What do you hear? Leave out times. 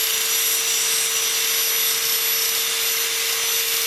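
Electric angle grinder spinning up and grinding a steel bar clean before welding, with a steady high whine.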